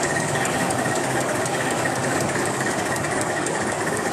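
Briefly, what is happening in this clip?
Live-steam model of a BR Standard Class 4 tank locomotive running steadily under way, with a fast, even mechanical rhythm.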